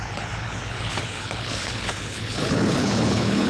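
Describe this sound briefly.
Large electric RC scale model of a Gee Bee R-2 landing on grass, over a steady low hum.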